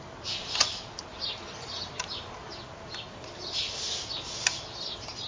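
Songbirds chirping steadily, with two sharp clicks about half a second in and about four and a half seconds in from the timing chain being worked onto its sprockets by hand.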